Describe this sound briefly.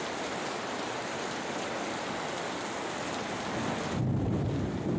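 Heavy rain falling steadily on paving, tables and harbour water.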